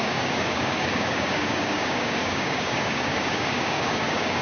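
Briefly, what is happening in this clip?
Heavy rain falling, a steady loud hiss with no break.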